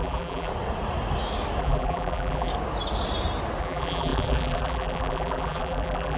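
Wind buffeting the microphone in an irregular low rumble, with small birds chirping a few times.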